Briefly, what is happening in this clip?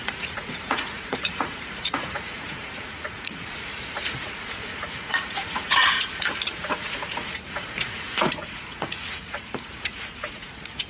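Knife and carving fork clinking and scraping against a serving platter and plates as a roast is carved and served: scattered sharp clinks.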